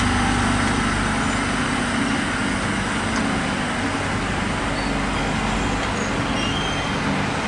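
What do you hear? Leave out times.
ÖBB Railjet express train moving slowly alongside the platform, its electric drive giving a steady hum with a few held whining tones.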